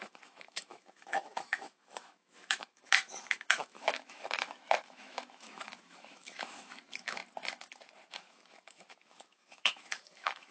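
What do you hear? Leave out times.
Slate bar pieces coated in thick red clay paste being bitten and chewed close to a microphone.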